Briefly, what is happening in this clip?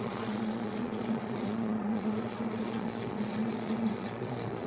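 Aerosol spray paint can hissing in long passes, broken by brief gaps where the nozzle is let off.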